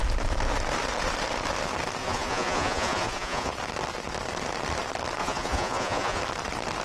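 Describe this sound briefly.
Steady rain falling on leaves: a dense patter of drops.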